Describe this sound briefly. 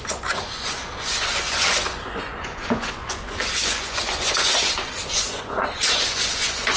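Steel gearbox parts being handled: irregular clicks, light knocks and rubbing as the gear shafts and a shift fork are worked into the open aluminium case of a Peugeot BE4 gearbox.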